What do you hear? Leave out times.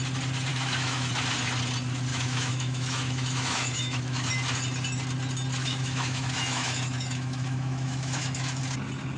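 New Holland TT50B tractor's diesel engine running steadily, driving a PTO flail mulcher that shreds pruned vine canes.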